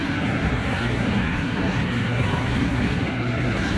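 A steady low machine hum made of a few fixed low tones over a soft hiss.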